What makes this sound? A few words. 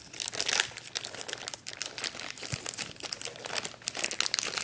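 plastic bag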